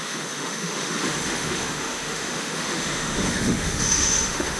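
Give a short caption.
Steady wash of water and wind aboard a J/111 racing sailboat under way.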